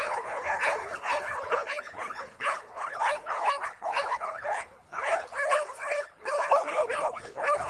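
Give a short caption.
Many dogs barking at once in a dense chorus of overlapping barks.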